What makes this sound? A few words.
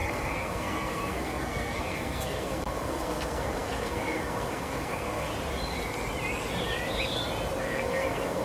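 songbird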